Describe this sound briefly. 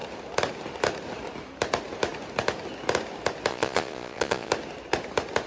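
Fireworks and firecrackers going off without a break: a dense, rapid barrage of sharp bangs and crackles, with louder bursts scattered through it.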